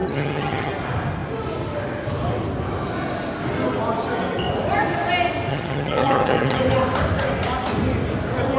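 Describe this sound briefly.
Gym crowd ambience: many voices talking at once, echoing in a large hall, with a basketball bouncing on a hardwood floor.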